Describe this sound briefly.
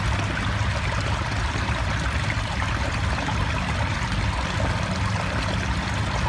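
Steady running water trickling and splashing into a garden koi pond, unbroken throughout.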